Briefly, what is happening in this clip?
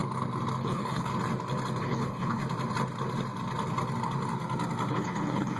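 2001 Pontiac Trans Am's LS1 V8 idling steadily through its exhaust.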